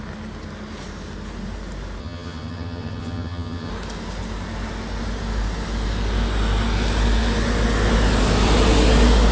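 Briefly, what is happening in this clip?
A car approaching on the road.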